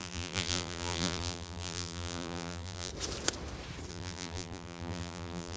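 Close rustling and crinkling of clothing and thin plastic against a clip-on microphone while disposable gloves are handled and pulled on, with a few sharp clicks, the sharpest about three and a half seconds in.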